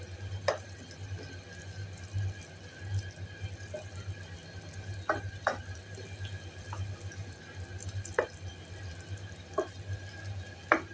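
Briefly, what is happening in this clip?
A pan of tofu and bottle gourd soup boiling and bubbling.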